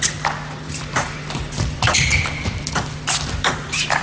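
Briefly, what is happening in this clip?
Table tennis play: the ball clicking sharply off rackets and the table in quick strokes.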